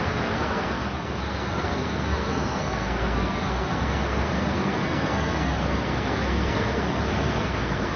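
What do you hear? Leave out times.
Steady rumbling background noise on an elevated metro platform.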